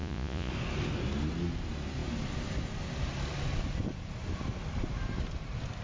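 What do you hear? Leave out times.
Street traffic of motorbikes and cars passing close by, with an engine hum early on and a motorbike engine sweeping in pitch as it goes by, over a steady low wind rumble on the microphone.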